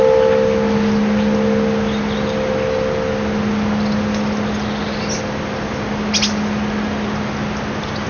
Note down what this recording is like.
[Hi-MD-recorder Sony MZ-NH900, Beyerdynamic MCE 82]